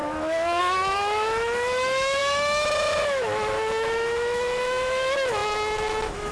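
High-revving motorcycle engine accelerating hard: a rising whine climbs for about three and a half seconds, drops with an upshift, climbs again, drops with a second upshift about five seconds in, then holds roughly level.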